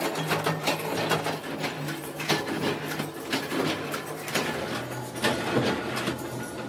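Thin sheet-metal strips rattling and clicking as they are wiped and shifted by hand, with scattered sharp metallic knocks. A steady workshop machine hum runs underneath.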